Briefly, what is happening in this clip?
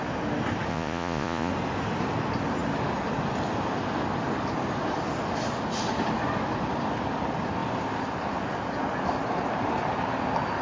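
Steady diesel engine and tyre noise of a semi truck hauling an oversize load on a lowboy trailer, over road traffic.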